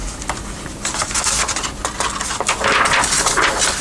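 Soft handling noises at a desk: scattered light clicks and rustles, busier about three seconds in, as the next scripture passage is looked up.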